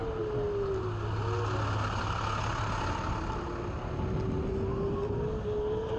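Onewheel V1 hub motor whining as it rolls on pavement, its pitch sinking over the first couple of seconds and climbing again in the second half as the board slows and speeds up. Under it runs the steady noise of street traffic and the tyre on the road.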